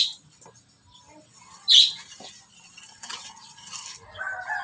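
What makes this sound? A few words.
rooster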